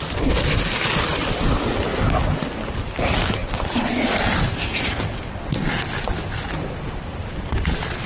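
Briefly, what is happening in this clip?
Gloved hands rustling and crackling through dry moss, twigs and leaves of the forest floor while picking and cutting chanterelles, in irregular bursts with sharp snaps and clicks.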